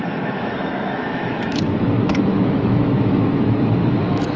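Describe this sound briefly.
Steady jet aircraft engine noise with a thin high whine over a rushing roar.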